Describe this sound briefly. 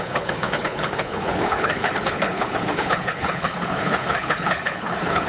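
A steam locomotive hauling a train of coaches goes past.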